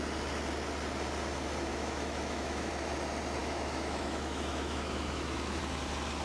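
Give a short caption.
Luscombe light plane's piston engine and propeller running steadily in flight, a constant low drone with rushing air noise, heard inside the small cockpit.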